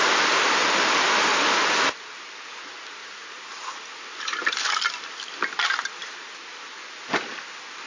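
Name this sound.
firewood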